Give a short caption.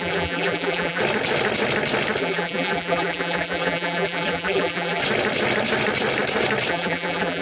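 Eachine ET1 model hit-and-miss gas engine running, a rapid, even mechanical clatter at a constant speed, belt-driving a 12 V DC motor that is working as a generator.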